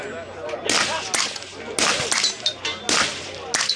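Zenith roller-delayed rifle with a suppressor fired as a string of single shots at uneven intervals, mixed with gunfire from other lanes of the range and background voices.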